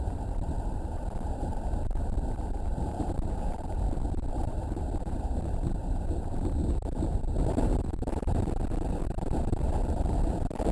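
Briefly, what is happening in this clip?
Steady running noise of a 207 series electric train at speed, heard inside the train: a loud, even rumble of wheels on rails and traction equipment.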